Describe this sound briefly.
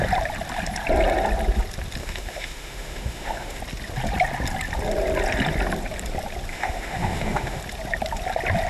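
Muffled underwater water noise heard through a GoPro's waterproof housing.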